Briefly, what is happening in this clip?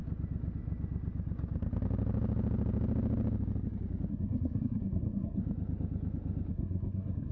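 Triumph Scrambler 1200 XC's parallel-twin engine heard from the rider's seat.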